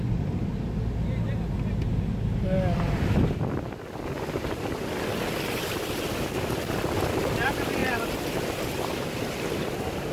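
A car driving on a wet road, heard from inside. A low cabin rumble fills the first few seconds, then about four seconds in it drops away and a steady rushing hiss of air and wet tyres takes over.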